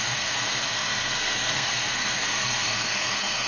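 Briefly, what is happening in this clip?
Handheld butane micro torch burning with a steady hiss while its small blue flame heats shellac.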